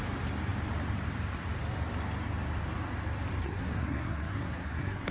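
A faint steady high-pitched insect-like trill, with short high chirps repeating about every one and a half seconds, over a steady low rumble.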